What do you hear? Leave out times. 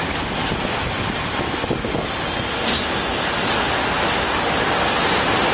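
Empty log-carrying bogie wagons of a freight train rolling past over points: a steady rumble of wheels on rail.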